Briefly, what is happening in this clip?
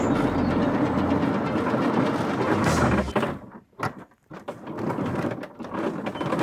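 3D printed ride-on tank's electric drive and printed track links running as it moves over leaf litter.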